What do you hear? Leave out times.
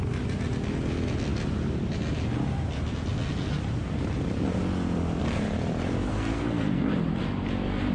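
Dirt bike engine revving hard and easing off again and again, its pitch climbing and dropping through the gear changes, heard from on the bike.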